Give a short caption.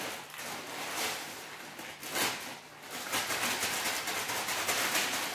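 Dry grain rustling against steel as it is shaken in a steel sieve and stirred by hand in a wide steel pan.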